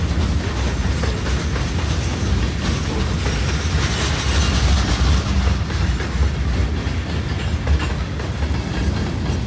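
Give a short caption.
Freight cars of a long freight train rolling past close by: a steady clickety-clack of wheels over the rail joints over a continuous low rumble.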